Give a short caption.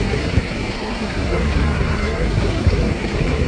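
Sightseeing bus's engine running in city traffic.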